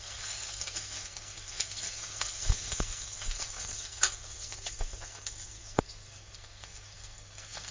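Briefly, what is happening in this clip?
Chopped onions sizzling in hot oil in a wok while being stirred with a metal spatula, which knocks and scrapes against the pan a few times.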